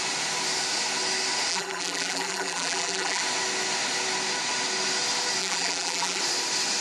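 Airbus A319's turbofan engines at idle while it taxis: a loud, steady whine with several held tones, one of them high, over an even hiss.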